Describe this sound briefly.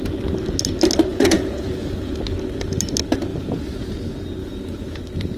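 Riding a bicycle up an asphalt road: a steady rumble of tyres and wind.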